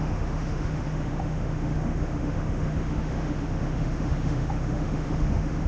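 Steady rushing noise of river water and wind around a drifting aluminium skiff, with a low steady hum underneath.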